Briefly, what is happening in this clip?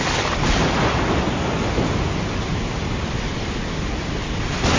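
Steady hiss of heavy rain.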